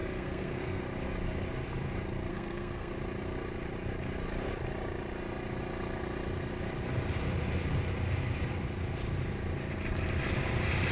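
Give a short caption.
Suzuki DR200 dirt bike's single-cylinder four-stroke engine running steadily while riding a rough dirt trail.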